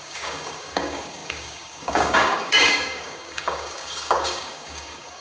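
Wooden spoon stirring potato and eggplant pieces in a metal wok, with a series of scrapes and knocks against the pan. The loudest knock comes about two and a half seconds in and leaves a brief metallic ring.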